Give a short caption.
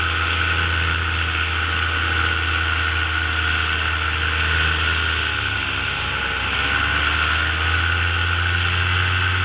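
Small aircraft engine and propeller of a powered paraglider running steadily in flight.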